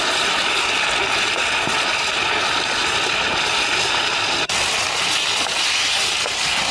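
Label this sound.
frying food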